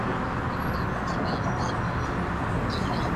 Williamsburg Bridge Bicycle Path, Brooklyn, NY, USA - Williamsburg Bridge - Traffic, Radio and Bikes
Williamsburg Bridge Bicycle Path
Sounds of transit and people crossing the bridge by bike.
NYC, New York, USA, 9 August 2019